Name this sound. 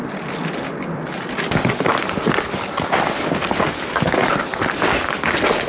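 footsteps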